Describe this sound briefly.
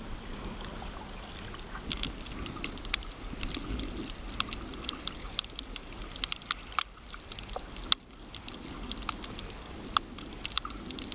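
Underwater sound from a camera held below the surface while snorkelling over a coral reef: a low, muffled sloshing of water with many scattered sharp clicks and crackles.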